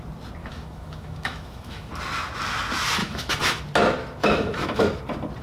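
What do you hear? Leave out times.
Chrome muffler of a Honda Goldwing GL1100 being worked onto its exhaust pipe by hand: metal scraping and rubbing.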